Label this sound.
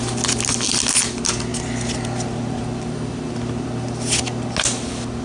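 card pack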